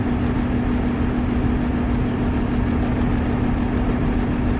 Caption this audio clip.
heater blowing 01
I recorded a heater. Could work for any sort of fan though.